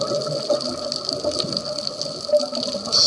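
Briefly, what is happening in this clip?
Scuba diver breathing through a regulator underwater.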